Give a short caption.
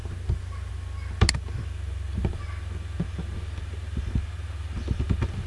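Computer keyboard being typed on.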